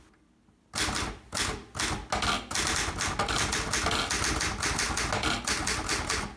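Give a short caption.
Zeta manual typewriter made by Zbrojovka Brno, typed on fast.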